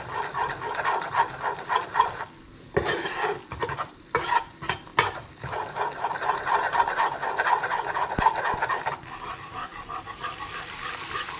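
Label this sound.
roux stirring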